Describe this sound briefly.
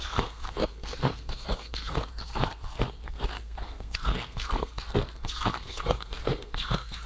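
Shaved ice being chewed close to the microphone.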